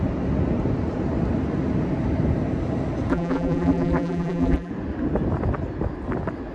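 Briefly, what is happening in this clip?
Steady low rumble and hum of the bulk carrier Federal Welland's engine and machinery, heard close alongside its hull.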